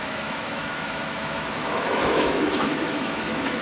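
Opening of a Dolby test trailer's soundtrack, a faint low swell building from about two seconds in, played through a home-theatre receiver's speakers in a small room.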